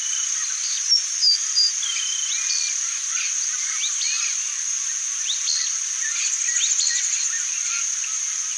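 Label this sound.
sparrow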